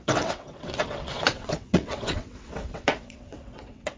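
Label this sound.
sewing machine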